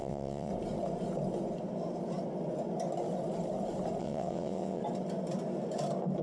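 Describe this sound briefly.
Wire whisk beating cream into a flour-thickened sauce in a stainless steel pan, with scattered light clicks and scrapes of the wires against the pan, over a steady hum.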